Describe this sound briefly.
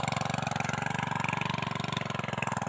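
Small petrol engine of a mini cultivator (hand tiller) running steadily while its tines churn soil.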